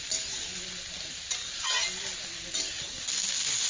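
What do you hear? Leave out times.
Data shak (amaranth stalks) sizzling as they are stir-fried in an iron wok over a wood fire, with a metal spatula scraping and tapping against the pan.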